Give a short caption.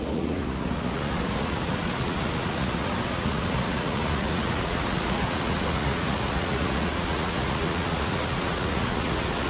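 A creek waterfall swollen after two days of rain, rushing steadily and loudly.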